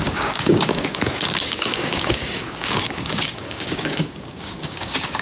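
Light crinkling and rustling of football trading cards and their pack wrapper being handled, a scatter of short crackles that thins out near the end.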